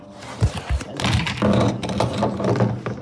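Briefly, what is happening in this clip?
Small plastic toy cars handled and set down on a wooden desk: an irregular run of light clicks, rattles and a few sharper knocks.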